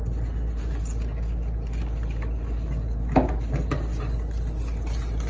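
Paper handled on a tabletop over a steady low room hum: a short sharp tap and rustle about three and a half seconds in, and a softer one just after, as a sheet of drawing paper is picked up.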